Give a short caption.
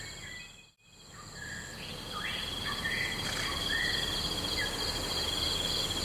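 Insect chorus in tropical forest.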